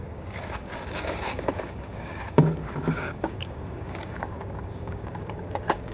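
Rustling, scraping and light clicks of a paper engine air filter element being pulled out of its plastic airbox, with one louder knock about two and a half seconds in.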